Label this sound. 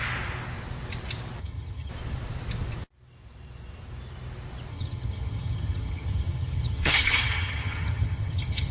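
rifle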